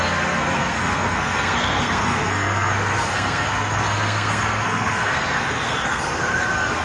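Steady outdoor background rumble and hiss with a low hum, of the kind distant road traffic makes. A few faint, short, high chirps come near the end.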